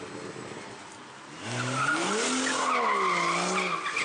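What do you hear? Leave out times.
Car drifting.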